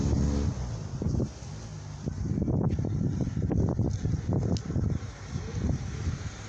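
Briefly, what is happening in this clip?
Engines of vehicles passing on a street, their pitch rising and falling a couple of times over a steady low rumble.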